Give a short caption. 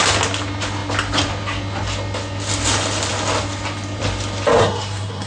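Crinkling plastic packaging and clattering household items being handled.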